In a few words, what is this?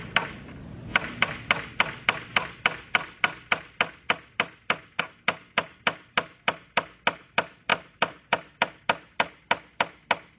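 hammer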